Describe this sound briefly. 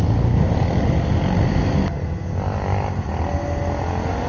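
Quad bike engines buzzing as they lap a track, their pitch rising and falling with the throttle through corners and straights.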